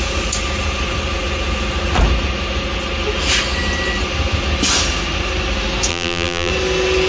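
Volvo B5LH hybrid bus standing at a stop: a steady low hum with a few sharp clicks and short hisses of air from its air system, the sharpest hiss about four and a half seconds in. The sound builds slightly near the end.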